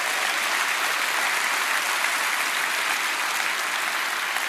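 Large congregation applauding in a steady round of clapping that eases slightly near the end.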